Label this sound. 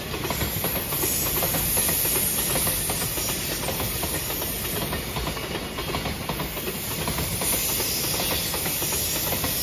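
freight train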